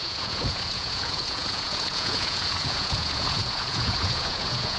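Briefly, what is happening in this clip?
Dense, continuous splashing of hundreds of milkfish thrashing at the surface, crowded together in a harvest net.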